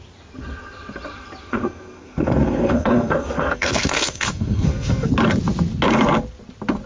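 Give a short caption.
Feral honey bees buzzing around the pole-mounted camera. Bursts of rubbing and knocking come from the camera moving on its pole.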